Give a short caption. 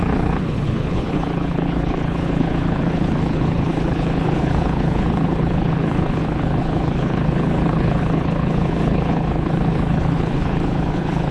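2017 Royal Enfield Classic 500's single-cylinder engine and exhaust note at a steady cruise, recorded on the moving bike.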